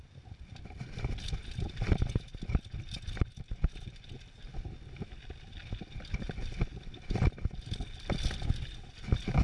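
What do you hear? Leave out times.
Downhill mountain bike ridden fast over a rough dirt trail, heard from a camera on the rider: a constant rumble of tyres and wind on the microphone, with the bike clattering and knocking over every bump.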